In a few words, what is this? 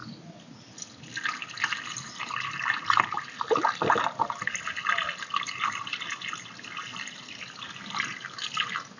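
pouring water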